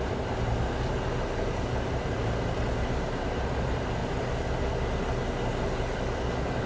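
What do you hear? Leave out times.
Mobile crane's diesel engine running steadily with a low, even hum while it holds a concrete panel aloft.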